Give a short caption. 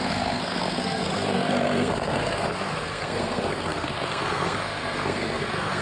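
Flex cordless reciprocating saw cutting through a stack of wooden boards with nails in them.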